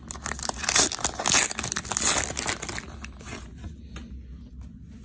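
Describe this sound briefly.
Trading-card pack wrapper being torn open and crinkled by hand.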